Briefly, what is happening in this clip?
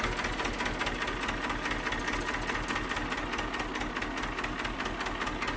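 TAFE 25 DI tractor's two-cylinder Simpsons S217 diesel engine running steadily, with a fast, even diesel knock.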